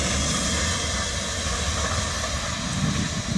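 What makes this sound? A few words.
diesel locomotive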